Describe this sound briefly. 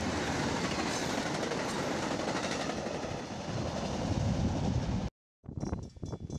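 A locomotive's air horn sounds several blasts as the train approaches, and the last long blast drops in pitch as the locomotive passes. The rumble and rail clatter of the train going by follow.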